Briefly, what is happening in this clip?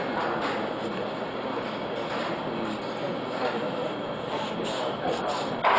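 Indistinct voices of people talking in a room.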